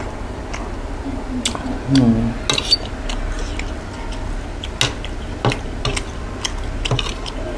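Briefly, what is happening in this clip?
Metal spoon and fork clinking and scraping against a ceramic plate while eating, with several sharp separate clinks and a couple of brief low murmurs from the eater.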